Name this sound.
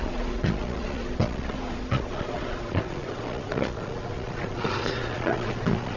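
footsteps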